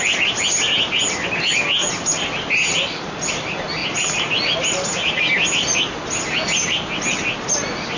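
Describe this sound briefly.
Outdoor ambience.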